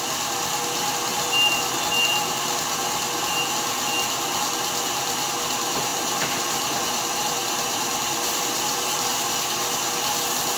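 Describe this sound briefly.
Tilt-head stand mixer running steadily, beating mashed potatoes.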